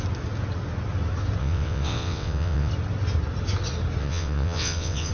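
Sulcata tortoises chewing leafy greens and pellets: small irregular crunches and leaf-tearing crackles over a steady low hum.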